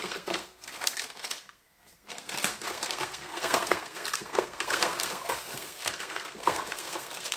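Wrapping paper crinkling and rustling as it is folded and pressed around gift boxes, in irregular bursts with a short pause about one and a half seconds in.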